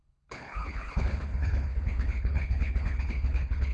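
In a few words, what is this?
motorcycle engine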